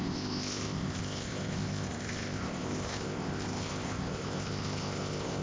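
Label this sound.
snow blower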